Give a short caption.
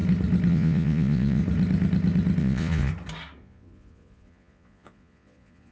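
2003 Honda Shadow Sabre 1100's V-twin running through a full Dubb aftermarket exhaust, jetted to match.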